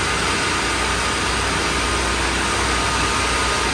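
A steady, unchanging engine drone under a constant hiss.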